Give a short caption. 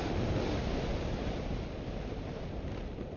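Wind rushing over a goggle-strap-mounted action camera's microphone while skiing downhill, mixed with skis hissing and scraping on groomed snow.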